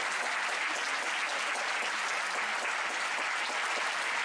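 Concert-hall audience applauding steadily, a dense continuous clapping.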